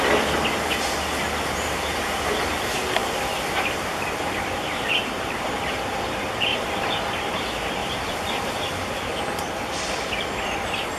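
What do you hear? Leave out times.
Steady open-air waterside ambience: a low rumble and a faint steady hum, with scattered short high chirps throughout.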